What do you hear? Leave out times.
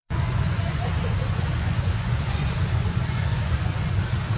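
Outdoor ambience.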